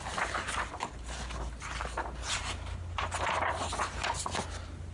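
Paper pages of a picture book being turned by hand: a handful of short, soft rustles and page flaps.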